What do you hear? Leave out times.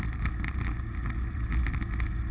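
Polaris RZR side-by-side's engine running steadily as it drives along a dirt track, a low, even drone with no shifts or revs.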